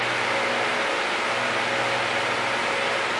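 Steady background hiss with a faint low hum and no distinct events.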